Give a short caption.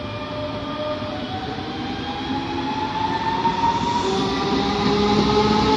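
Red S-Bahn electric multiple unit pulling away and accelerating along the platform, its traction motors whining and climbing in pitch as it draws closer and grows louder over a rising rumble of wheels on rail.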